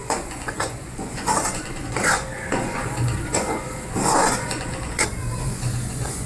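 A metal spatula stirring and scraping a thick spice-masala paste around a metal kadhai, with a scrape roughly every second over a steady sizzle of the masala frying in oil.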